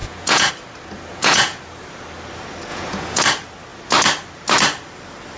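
Pneumatic brad nailer firing about six shots at uneven intervals, each brief and sharp, driving 1-inch brads through OSB backer board into wooden boards.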